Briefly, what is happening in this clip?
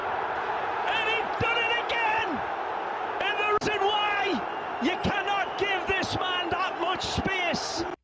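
Football match commentary with stadium crowd noise: a commentator calling the play over a steady crowd din.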